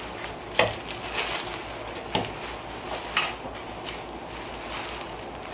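Plastic trash bag crinkling and rustling as it is lifted out of a stainless steel stock pot, with a few short crackles over a quiet background.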